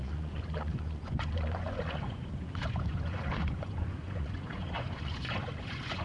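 Shallow water splashing and sloshing in short, irregular bursts as a person wades and works a plastic bucket in ankle-to-knee-deep water, over a low steady rumble.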